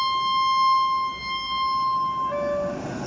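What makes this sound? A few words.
train horn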